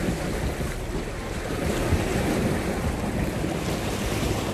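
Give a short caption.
Sea water washing against a rocky shore, a steady rushing that swells and eases, with wind on the microphone.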